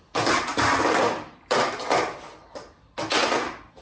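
Skateboard tail struck down hard against a wooden floor: about four sharp wooden knocks, each dying away over half a second or so. This is the pop, the snap of the tail on the ground that makes the board spring up.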